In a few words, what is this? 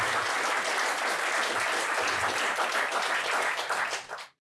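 audience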